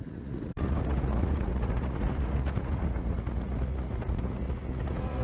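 Wind rushing over a motorcycle-mounted camera at speed. About half a second in, it cuts to a sport bike on a race track: loud wind buffeting with its engine running underneath, and a steady engine note coming through clearly near the end.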